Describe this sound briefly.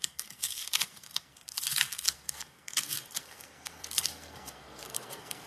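Adhesive fabric tape being peeled by hand off the inside of a GPS unit, with irregular crackling and short tearing rasps as the glue lets go.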